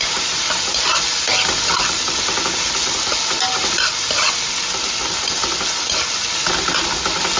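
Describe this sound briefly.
Vegetables stir-frying in a hot pan.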